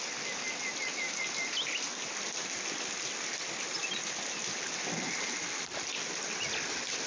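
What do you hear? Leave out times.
Small waterfall and stream running steadily over rock.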